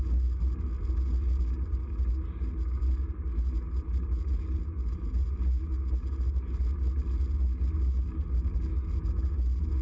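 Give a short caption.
Steady, loud wind rumble on a handlebar-mounted camera's microphone during a ride, mixed with road and tyre noise.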